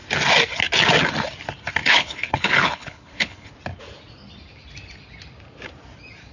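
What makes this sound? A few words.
trowel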